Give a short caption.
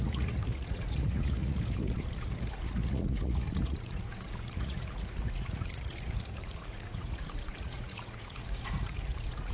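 Floating-teapot tabletop water fountain: a steady stream of water pouring from the spout into the cup and basin below, trickling throughout. Low thumps and rumbles come and go over it.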